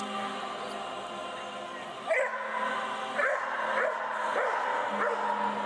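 A dog barking in short, sharp yips, repeated about once or twice a second from about two seconds in.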